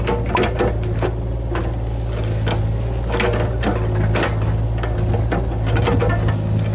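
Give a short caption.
Mini excavator's engine running steadily while it shakes an uprooted tree stump to knock the soil off the roots. Irregular sharp clanks and knocks from the bucket and stump sound several times over the steady drone.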